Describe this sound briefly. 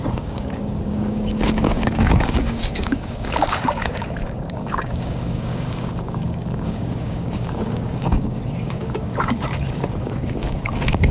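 Handling noise from a freshly caught rainbow trout on a float tube: rustling and knocks of hands, fish and tube fabric, over a steady low hum.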